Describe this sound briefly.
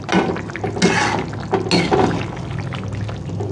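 A spatula stirring and scooping fish curry in a metal kadai: wet slopping of the thick gravy and scrapes against the pan, in irregular strokes.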